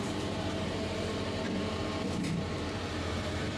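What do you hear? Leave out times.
Traction elevator cab travelling through its shaft.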